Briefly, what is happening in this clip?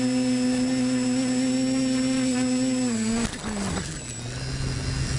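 Quadcopter's electric motors and propellers running at a steady hover, a loud even buzz that wavers slightly in pitch.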